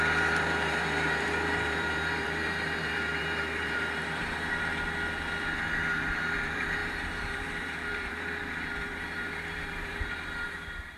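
Rural King RK24 compact tractor's diesel engine running steadily as it pulls a pine straw rake, slowly fading as the tractor moves away, and dropping out just before the end.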